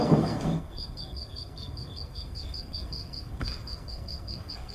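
Crickets chirping steadily in two interleaved high-pitched series, about five chirps a second, as night-time ambience. A brief breathy sound comes in the first second.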